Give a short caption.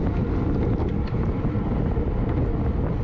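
Steady wind noise buffeting the microphone of a camera mounted on a racing bicycle moving at speed.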